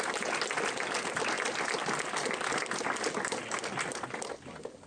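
Audience applauding, many hands clapping at once, dying away about four and a half seconds in.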